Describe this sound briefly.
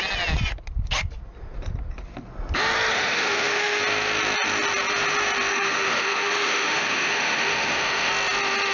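Corded electric drill boring into the brick wall at the gate's latch post.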